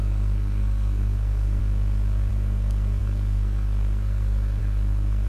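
Steady low electrical hum with a layer of hiss, with nothing else standing out.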